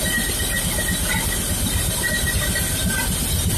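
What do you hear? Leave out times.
Wood-cutting band saw running with no log at the blade: a steady low mechanical hum with a fast, even pulse and a hiss above it.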